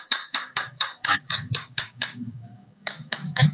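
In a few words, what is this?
hammer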